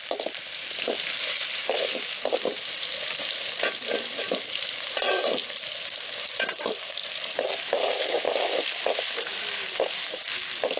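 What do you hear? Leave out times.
Chopped onions sizzling as they fry in hot oil in a metal bowl.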